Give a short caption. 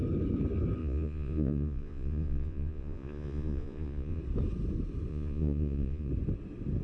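Strong wind buffeting the microphone: a loud, steady low rumble, with a few faint clicks.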